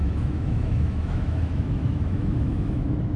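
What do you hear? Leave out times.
City street traffic noise.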